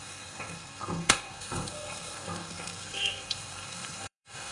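Cornflour-coated potato pieces deep-frying in hot oil in a pan: a steady sizzle, with a sharp click about a second in and a few lighter ticks as more pieces go into the oil.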